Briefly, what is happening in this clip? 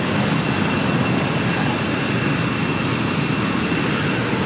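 Steady rushing outdoor background noise with a thin, steady high-pitched whine over it, unchanging throughout.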